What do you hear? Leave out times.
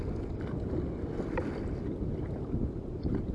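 Wind buffeting the microphone over water sloshing around a kayak as it is paddled with a double-bladed paddle.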